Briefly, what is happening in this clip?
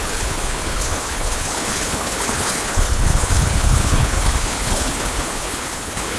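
Small bay waves lapping and washing onto the beach.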